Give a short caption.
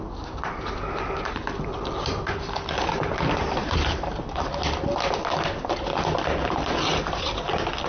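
Gapotape, a foil-backed foam tape, being handled as its backing strip is peeled off and the tape worked onto the edge of an insulation board: crinkling and tearing. A few sharp isolated clicks come first.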